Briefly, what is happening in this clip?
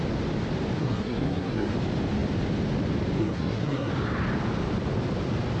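Steady tyre and wind noise of a car driving at road speed, with several oncoming cars swishing past briefly.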